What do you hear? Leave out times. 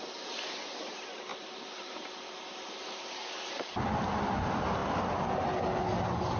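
Steady road traffic noise, a low rumble under a hiss.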